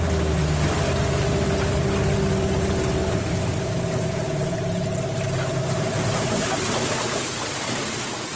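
A small fishing boat's motor running and easing off. Its low drone drops away about half a second in, while a steady whine carries on and stops near the end, leaving a soft hiss.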